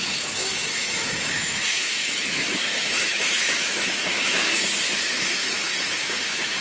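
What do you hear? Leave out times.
Freight train of open-top hopper cars rolling past close by: a steady high hiss of steel wheels on the rails.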